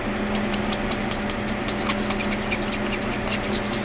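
Felt-tip marker scratching on paper in quick, repeated short strokes, several a second, as a small area is colored in, over a faint steady hum.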